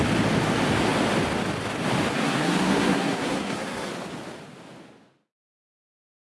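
Ocean waves breaking: a steady rush of surf that fades over a couple of seconds and stops about five seconds in.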